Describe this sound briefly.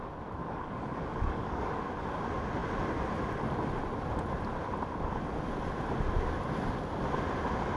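Wind rushing over an action camera's microphone and knobby tyres rolling over a dirt trail on a fast mountain-bike descent, with a few knocks from bumps. The rush grows steadily louder as the speed climbs.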